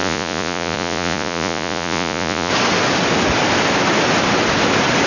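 Steady rushing of strong wind through palm trees and across the microphone, with a low buffeting rumble, building slightly toward the end.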